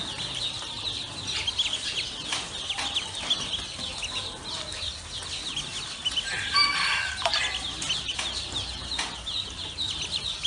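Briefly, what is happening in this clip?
A group of Pekin ducklings peeping continuously in a high, dense chorus.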